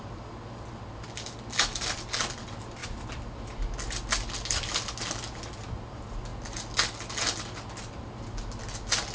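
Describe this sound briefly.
Chromium trading cards being thumbed off a pack one after another.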